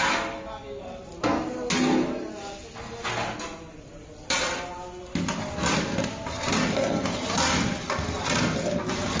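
Metal clanks from a large cooking pot on a wood fire: its lid is lifted off and set down, then a long ladle knocks against the pot, about one clank a second in the second half.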